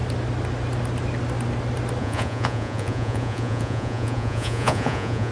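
A steady low hum, with a few faint, light ticks as the pages of a paper planner are turned; the clearest ticks come about two and a half and about four and a half seconds in.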